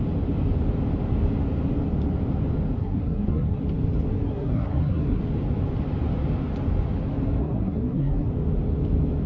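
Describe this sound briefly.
Steady road and engine noise heard inside a car's cabin while it drives on a snow-covered highway: a low, even drone with a steady hum running through it.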